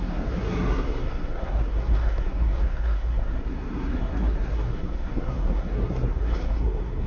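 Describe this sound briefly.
Loaded lorry's diesel engine and tyre noise heard from inside the cab while driving, a steady low rumble.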